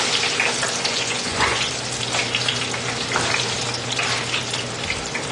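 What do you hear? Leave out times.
French fries frying in a commercial deep fryer: a steady sizzle of hot oil with dense crackling pops that eases off gradually, over a faint low hum.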